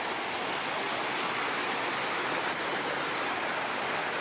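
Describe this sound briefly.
Stream water rushing in a steady, loud roar, close by.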